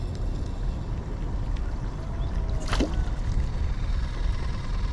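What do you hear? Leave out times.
Outdoor wind buffeting the microphone, a steady low rumble.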